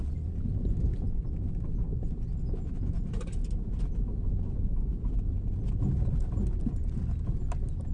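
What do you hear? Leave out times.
Jeep Liberty (KJ) crawling up a rough, rocky dirt track, heard from inside the cab: a steady low engine and drivetrain rumble with irregular knocks and rattles as the tyres and suspension go over stones.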